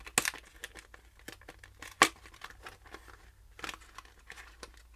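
Lure packaging being torn open and crinkled by hand: scattered rustling with a few sharp clicks, the loudest about two seconds in.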